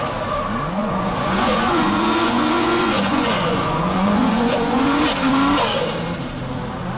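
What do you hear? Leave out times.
Toyota JZX-series 1JZ turbocharged straight-six heard from inside the cabin, revving up and dropping back again and again as the car drifts.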